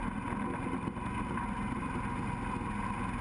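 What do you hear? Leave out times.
Mini swamp buggy's engine running steadily as it drives through shallow swamp water, with water churning and splashing around the tyres.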